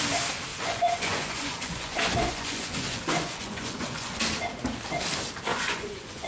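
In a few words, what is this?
barcode scanner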